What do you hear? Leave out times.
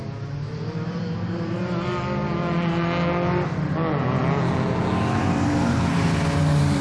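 Race car engines accelerating hard past at close range, revving with the pitch climbing, briefly dropping at each gear change, and climbing again. The sound grows louder as the cars close in.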